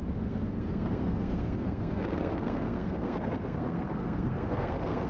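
Wind rushing over the microphone of a bicycle-mounted camera while riding, a steady loud buffeting. A car comes up close alongside to overtake near the end.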